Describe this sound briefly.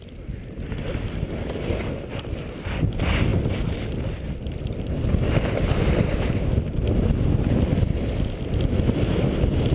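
Rushing wind buffeting the microphone of a skier skiing downhill, a gusting low rumble mixed with the hiss of skis sliding over snow.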